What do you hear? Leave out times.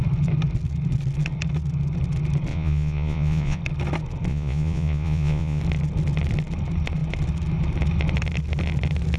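Wind rushing over a bicycle-mounted camera's microphone on a fast road descent.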